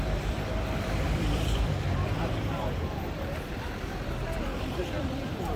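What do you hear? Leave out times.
Street ambience of people talking amid passing road traffic.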